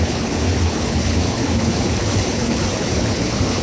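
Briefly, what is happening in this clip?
Tobu 10000 series electric train running, heard from inside the car.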